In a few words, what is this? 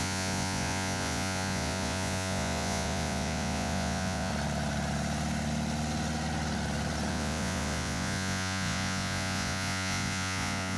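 tractor engine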